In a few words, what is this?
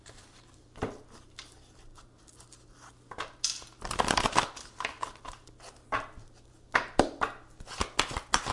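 handling noise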